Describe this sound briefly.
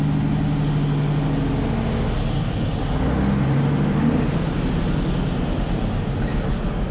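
Mack big-rig diesel engine running as the truck pulls in, with a rough, uneven beat from a miss on cylinder number five, which is starved of fuel by a loose EPU injector pipe.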